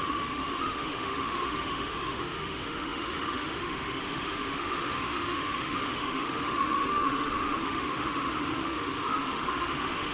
Hafen von Kloster, Insel Hiddensee, Germany - Windspiel am Hafen
Wind in den Masten und Rahen der Boote und in den nahegelegenen Büschen. Mono-Aufnahme mit Windschutz.
Vorpommern-Rügen, Mecklenburg-Vorpommern, Deutschland